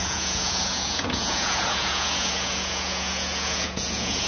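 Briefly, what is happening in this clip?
Carpet-cleaning extraction wand spraying hot water into carpet and vacuuming it back up. A loud steady hiss and rush of air runs over the machine's low steady hum.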